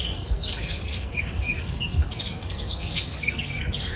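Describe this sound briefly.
Many small birds chirping and twittering at once, a dense, continuous chorus of short high calls over a low background rumble.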